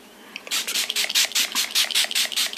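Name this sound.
hand rubbing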